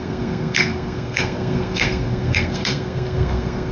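Hairdressing scissors snipping through hair: five short, sharp snips within about two seconds, the last two close together.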